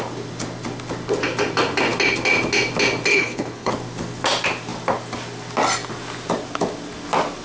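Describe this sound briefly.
Knife chopping fresh green herbs on a cutting board.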